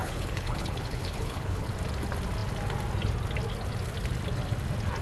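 Hot cooking oil sizzling steadily over a continuous low rumble, with faint light clicks of utensils.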